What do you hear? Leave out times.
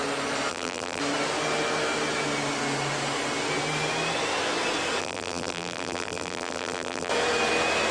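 Kenmore Progressive canister vacuum running steadily, its power nozzle working back and forth over carpet.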